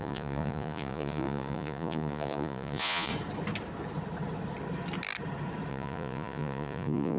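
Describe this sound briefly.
Heavy diesel engine running steadily.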